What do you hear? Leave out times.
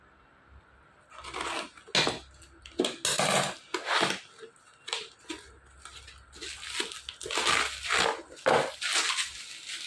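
Parcel packaging being handled: a plastic courier mailer snipped with scissors, a cardboard box opened, and bubble wrap crinkling, in irregular rustling bursts with a few short pauses.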